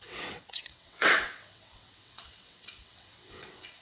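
Light clicks and taps of a metal camera baseplate being handled and turned over in the hands, with one louder knock about a second in.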